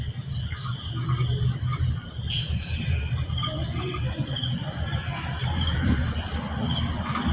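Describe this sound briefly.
Crickets and other night insects chirping: a steady high trill, with shorter groups of chirps coming and going over it.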